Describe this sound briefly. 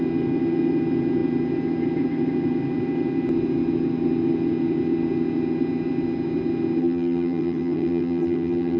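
Helicopter engine noise: a steady drone with a low hum and several constant high whining tones.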